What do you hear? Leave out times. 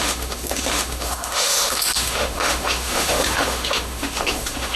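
Close-miked eating sounds: wet chewing of saucy noodles and chicken.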